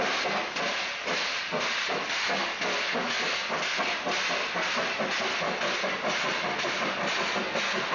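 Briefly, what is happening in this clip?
Narrow-gauge steam locomotive working slowly.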